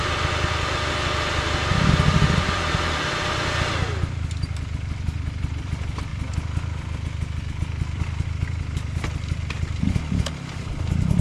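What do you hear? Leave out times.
Enduro dirt bike engines running at idle with uneven throttle blips and clatter.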